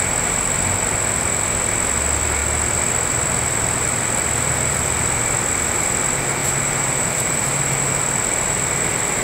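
Steady outdoor garden ambience dominated by a continuous high, even insect chorus, with a faint low rumble coming and going underneath.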